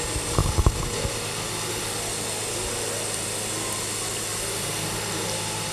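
Steady hiss with a low electrical hum from a sound system's microphone channel left open during a pause in speech, with a few faint clicks about half a second in.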